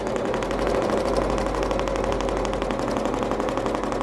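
Domestic sewing machine stitching steadily at speed through a quilt, a fast even rattle of needle strokes, while free-motion quilting along a ruler.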